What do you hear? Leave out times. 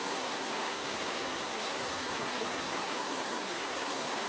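The Urubamba River in flood: swollen, muddy rapids rushing over boulders, making a loud, steady noise.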